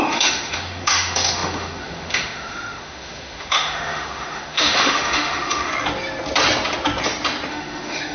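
Irregular metallic clanks and knocks from a steel cattle hoof-trimming chute being handled, about a dozen sharp strikes spread unevenly, some close together in pairs.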